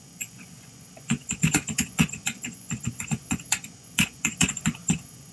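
Typing on a computer keyboard: a single keystroke about half a second in, then a quick run of keystrokes lasting about four seconds.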